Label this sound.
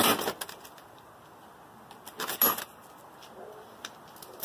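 gate latch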